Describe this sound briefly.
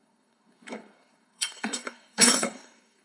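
Metal hand tools clanking and rattling against the engine and transmission.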